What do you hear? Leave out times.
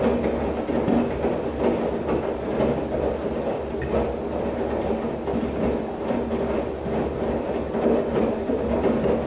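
Girbau commercial front-load washing machine tumbling a load of laundry through soapy water on a hot wash: a steady motor and drum hum with irregular soft knocks as the wet clothes turn.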